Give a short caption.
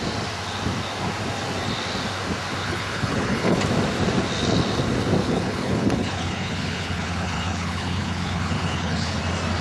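Self-propelled Dewulf Mega R3000 potato harvester at work, its diesel engine running with a steady drone, with irregular louder swells and a few short knocks.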